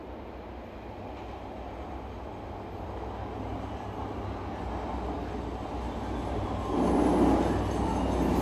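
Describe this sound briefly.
A CTA Red Line subway train pulling into an underground station.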